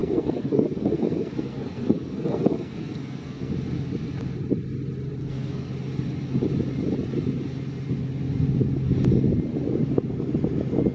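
Claas Lexion combine harvester running steadily while cutting wheat, a low hum over its engine and threshing noise, growing louder over the last few seconds as it comes closer. Wind buffets the microphone at times.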